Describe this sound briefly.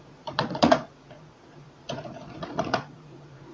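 Computer keyboard keys tapped in three short bursts, deleting characters from a chart's axis-title text.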